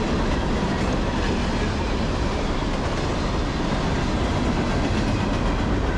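Freight cars of a passing CSX manifest train, mostly covered hoppers, rolling by at speed: a loud, steady rush of steel wheels on rail with clickety-clack.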